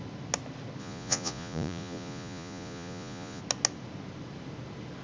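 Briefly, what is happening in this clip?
A few faint, sharp clicks at a computer, some in quick pairs, like mouse clicks or key presses, over a quiet room background.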